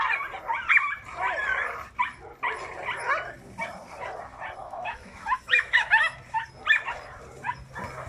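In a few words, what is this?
dog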